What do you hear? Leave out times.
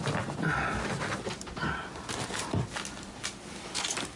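Trading cards being handled and set down on a table: faint scattered taps and light rustles.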